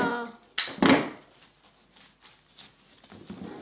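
Handling noise at a wooden workbench: a sharp knock a little under a second in, then a louder thud about a second in, followed by faint rustling and small knocks as foliage and tools are handled.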